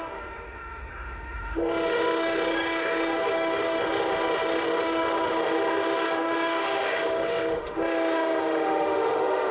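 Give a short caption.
Kansas City Southern diesel locomotives sounding a multi-note air horn for a grade crossing.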